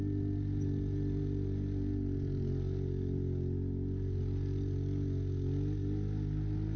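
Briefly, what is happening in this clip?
Can-Am ATV engine running steadily under way on a dirt trail, its pitch wavering up and down with the throttle.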